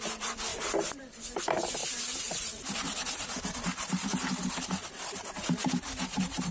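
Steel-wool scrubber rubbing hard over a wet, soapy flat stone slab in quick scraping strokes, with water running from a spout onto it. The stone is being washed clean so it can serve as a griddle.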